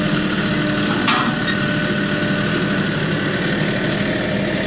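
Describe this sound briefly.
A Kioti tractor's diesel engine running steadily.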